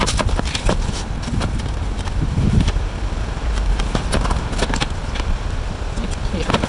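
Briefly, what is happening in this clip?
Metal solar-panel mounting brackets and small hardware being handled and fitted together: scattered light metallic clicks and clinks. Now and then wind rumbles on the microphone.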